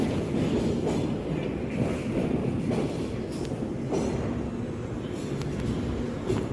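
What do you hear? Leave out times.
Bakerloo line tube train (1972 Stock) running through the platform and out into the tunnel: a loud, steady rumble of steel wheels on rails.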